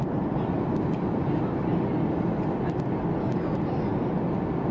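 Steady, loud cabin noise inside a Boeing 737 MAX 8: its CFM LEAP-1B engines and the rush of air, heard from a window seat over the wing. A few faint clicks or rattles sound on top.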